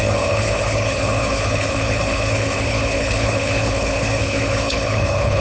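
Air compressor running steadily to inflate a freshly plugged tyre, a constant droning hum, with a brief click about four and a half seconds in.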